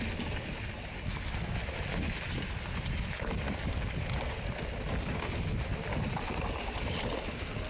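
Mountain bike riding downhill on a dirt and rock trail: a continuous low rumble of tyres over the ground with scattered clicks and rattles from the bike, mixed with wind on the microphone.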